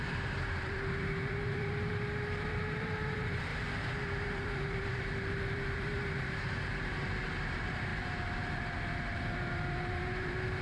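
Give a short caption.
2012 Kawasaki ZX-6R inline-four engine running through an M4 Tech 1 exhaust while riding.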